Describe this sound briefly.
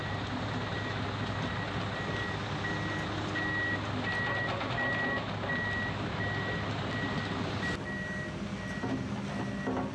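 Heavy machine's reversing alarm beeping at one high pitch in a steady, regular rhythm over the continuous running engines of earthmoving machinery.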